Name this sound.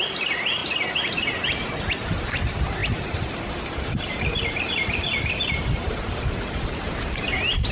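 songbird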